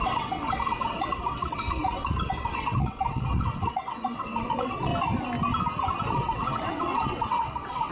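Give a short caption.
A herd of Valais Blackneck goats passing at close range, the bells on their collars jangling continuously, with the chatter of the surrounding crowd.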